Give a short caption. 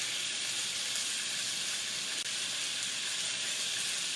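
Chicken pieces frying in hot oil in a pot, a steady crackling sizzle.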